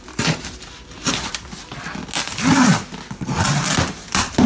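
Large cardboard shipping cartons being handled and shifted: scattered scrapes and knocks of cardboard, ending in a couple of sharp taps near the end.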